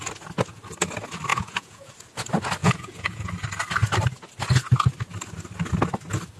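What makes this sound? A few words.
handling noise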